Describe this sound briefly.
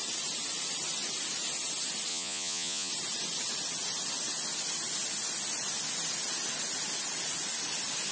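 Steady rushing of a waterfall swollen by a thunderstorm downpour. It is heavier.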